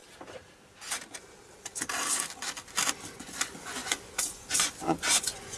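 Styrodur foam wing section being peeled off double-sided tape and turned over by hand: irregular rubbing and crackling, with several sharp clicks and knocks in the second half.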